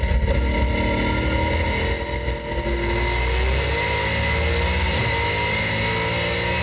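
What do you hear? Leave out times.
Race-prepared 2015 Ford Mustang's engine, heard from inside the cockpit. Its pitch falls as the car brakes and downshifts from high speed.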